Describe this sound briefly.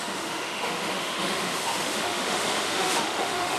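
Keihan 6000-series electric train running close through curved trackwork.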